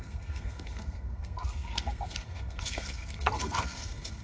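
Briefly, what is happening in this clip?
Domestic ducks giving short, soft calls in three brief clusters.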